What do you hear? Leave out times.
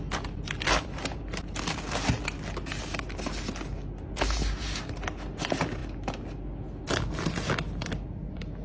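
Plastic packaging crinkling and light clacks as baby toiletry bottles and packs are handled and set on the shelves of a plastic rolling cart, in irregular bursts with short pauses.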